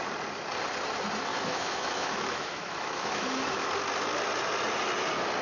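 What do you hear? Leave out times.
The TAF articulated forestry skidder's 160 hp MAN diesel engine running and revving up several times under load as the winch drags felled logs in on the cable.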